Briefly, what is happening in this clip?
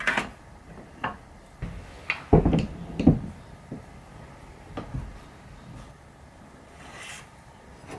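Irregular knocks and clatters of wood, metal and plastic on a wooden workbench as frame pieces, a metal speed square, a plastic set square and bar clamps are picked up, shifted and set down.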